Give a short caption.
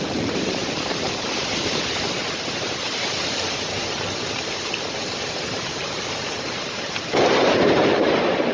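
Heavy rain pouring steadily.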